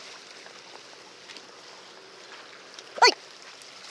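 Steady wash of seawater at the shore, with a man's short, loud shout about three seconds in.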